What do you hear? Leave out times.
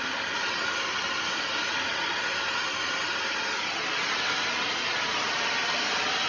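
A gas heating torch's flame hissing steadily as it heats a motor shaft.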